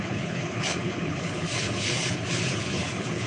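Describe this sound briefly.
A steady mechanical whir, with a few brief rustles and clicks as plastic bags are handled.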